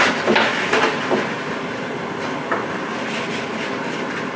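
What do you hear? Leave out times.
A sheet of wallpaper rustling as it is fitted by hand against the back panel of a wooden sideboard cupboard and smoothed flat, with a few light knocks against the wood.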